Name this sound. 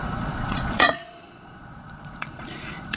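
pouring liquid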